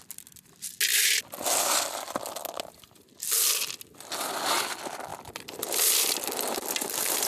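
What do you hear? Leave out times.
Small snail shells (oomachi) clattering and rattling against each other and the clay pot as they are poured into it by hand and from a woven bamboo tray. There are several short pours with pauses between them.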